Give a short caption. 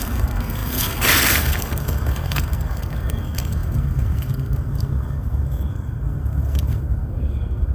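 A steady low rumble, like wind buffeting the microphone.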